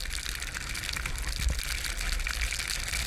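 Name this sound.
skis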